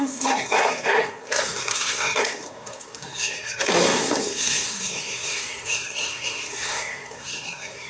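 Kitchen clatter at the stove: one sharp knock about four seconds in, the loudest sound, with short, faint, high chirps repeating over it.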